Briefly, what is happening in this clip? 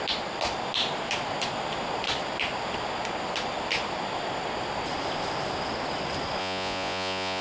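Steady, high-pitched chirring of insects.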